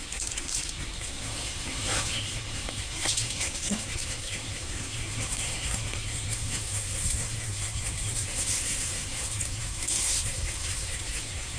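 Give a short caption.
A steady low hum, with faint scratching and light clicks as a cardboard model-kit box is handled.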